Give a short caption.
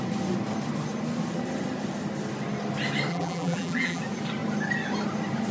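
Gravity-feed paint spray gun driven by compressed air, hissing as it sprays primer onto a steel table frame. A steady hum runs underneath.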